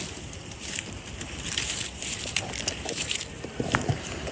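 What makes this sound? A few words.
rustling vegetation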